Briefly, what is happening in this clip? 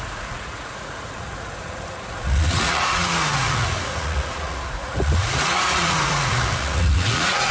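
Lexus IS350 F-Sport's 3.5-litre V6 exhaust, heard at the tailpipes.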